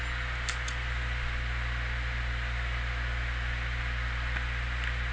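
Steady low electrical hum and hiss of a computer and microphone background, with one faint keyboard key click about half a second in.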